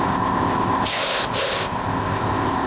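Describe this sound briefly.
Spray paint hissing in short repeated bursts as the drill's housing parts are coated white.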